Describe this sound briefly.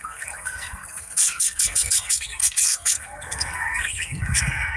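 A flock of budgerigars chattering with many short, overlapping chirps while feeding, and wings flapping as birds fly on and off the pot of greens.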